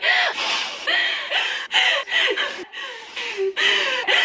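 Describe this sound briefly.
A woman sobbing hard: a run of short wailing cries, each bending in pitch, broken by sharp gasping breaths as she struggles for air.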